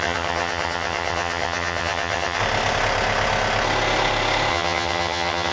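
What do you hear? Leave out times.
Yanmar 4JH3-DTZAY four-cylinder turbodiesel marine engine running steadily at idle.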